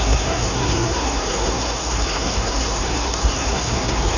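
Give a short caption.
Battered bread pakoras sizzling in hot oil in a pan: a steady crackling hiss.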